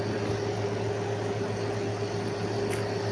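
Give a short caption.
Steady electrical or fan-like background hum with a constant mid-pitched whine, broken by a few faint short ticks.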